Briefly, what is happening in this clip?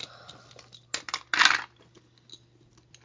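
Small craft supplies (crayons, coloured pencils, plastic containers) being handled and moved around a woven plastic storage basket.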